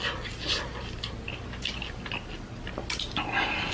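Close-up eating sounds of sauce-covered chicken wings: wet chewing and lip smacks, with a few sharper clicks about three seconds in as a wing is bitten into.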